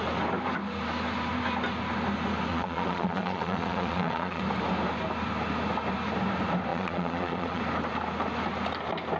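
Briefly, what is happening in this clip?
Hyundai 220-9S hydraulic excavator's diesel engine running steadily under load while it digs and lifts a bucket of rocks, with a few sharp knocks of stone against stone and the steel bucket.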